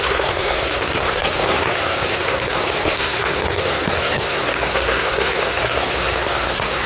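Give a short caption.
Steady rain falling on a pond, an even patter with scattered sharper drop hits.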